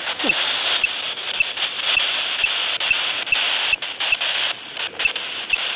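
Ghost box app on a phone sweeping through radio channels: a steady hiss of static broken by a click about twice a second as it jumps from channel to channel, with a short falling sound about half a second in.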